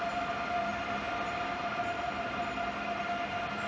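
Renfe AVE high-speed electric train arriving at a platform, giving off a steady electric hum with one clear, held high note.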